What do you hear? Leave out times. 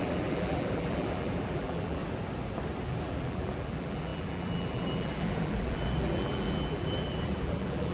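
Steady city street traffic: a continuous rumble of cars and vans driving by.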